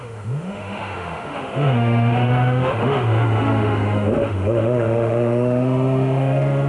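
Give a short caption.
Rally car engine accelerating past.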